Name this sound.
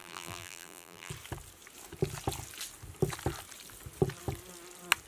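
meat handling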